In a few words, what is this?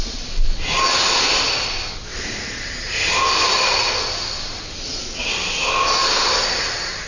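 breathing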